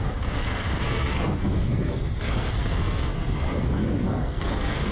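Wind rushing over an action camera's microphone while a freeride mountain bike rolls fast down a wet dirt trail, its tyres and frame rattling in a steady, noisy rumble.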